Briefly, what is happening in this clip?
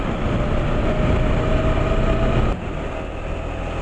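Motorcycle riding at road speed, heard from a camera on the bike: steady engine drone mixed with heavy wind and road noise.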